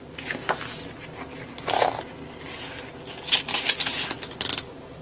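Pages of a glossy album photobook being turned by hand: faint paper rustles and soft brushes, with one slightly louder brush about two seconds in and a short run of rustles past the middle.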